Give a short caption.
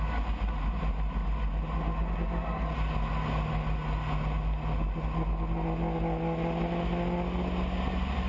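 Race car engine running hard, heard onboard an open-cockpit car.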